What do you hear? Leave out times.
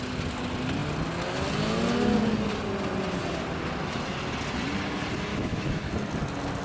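Many snowmobile engines running together at low speed as a column of sleds passes, several steady engine notes overlapping.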